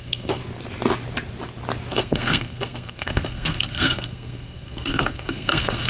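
Close-up chewing of crunchy tortilla chips loaded with queso and salsa: irregular crunches and small crackles, louder about five seconds in.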